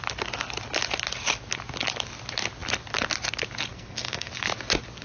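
A packet of alcohol hand-sanitizer wipes crinkling and rustling as it is handled, in many short, sharp crackles.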